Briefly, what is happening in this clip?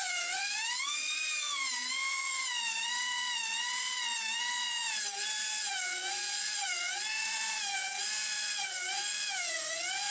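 A small hand-held rotary grinder with a fine grinding stone whines at high speed against the teeth of a Wood-Mizer LT15 sawmill's bandsaw blade.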